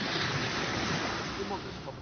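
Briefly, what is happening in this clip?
Small lake waves washing onto a sandy beach.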